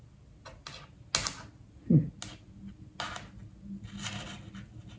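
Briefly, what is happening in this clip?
Small pieces of tumbled glass clicking and tapping as they are picked up and set down one by one onto a glass pane, with light rustling between the clicks.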